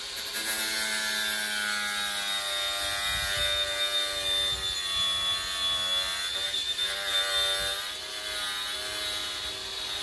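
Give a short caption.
Cordless angle grinder running and cutting, its motor whine sagging and recovering in pitch as the disc is pressed into the work.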